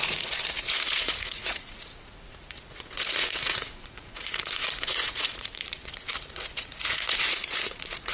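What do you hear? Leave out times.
Clear plastic piping bag crinkling and rustling in irregular bursts as gloved hands fill it with whipped body butter and work it down, with two sharp knocks along the way.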